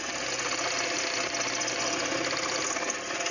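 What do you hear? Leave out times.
Power drill running as it bores through the sheet-metal housing of a fence charger.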